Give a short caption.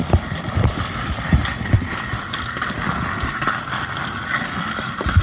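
Battery-powered Trackmaster Salty toy engine running on plastic track.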